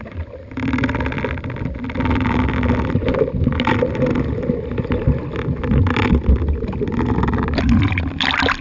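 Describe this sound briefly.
Muffled underwater sound through a submerged camera housing: a steady low rumble of water with irregular knocks and sloshing.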